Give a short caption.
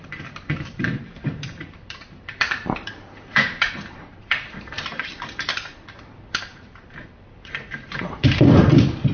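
Hand work on a small box fan's metal-cased motor with a screwdriver: irregular clicks, knocks and scrapes of metal and plastic parts being handled and set down.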